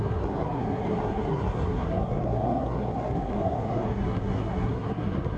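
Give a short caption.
Ducati Streetfighter 848's L-twin engine running at road speed under heavy wind noise on the microphone.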